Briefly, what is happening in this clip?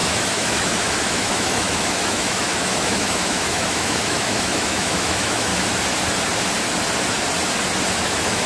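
Small waterfall: water pouring over a stone ledge in a steady, unbroken rush of white water.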